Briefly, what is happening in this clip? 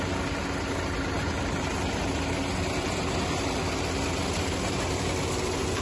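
A vibrating groundnut-cleaning machine running steadily, its shaking screens rattling as groundnut pods pour through, over the steady running of a tractor engine.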